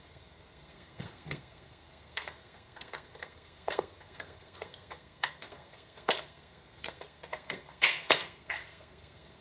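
Irregular light clicks and taps of hand tools and small parts on an outboard motor's exposed powerhead as it is worked on by hand. They begin a little over half a second in, with a few louder knocks near the end.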